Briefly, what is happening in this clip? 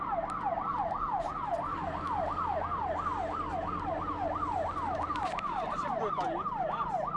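Fire truck siren on a fast yelp.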